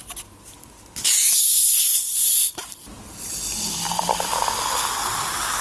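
Plastic bottle of Sprite soda opened with a sharp hiss of escaping gas lasting over a second, then the soda poured into a glass, fizzing and splashing, the pouring note slowly rising as the glass fills.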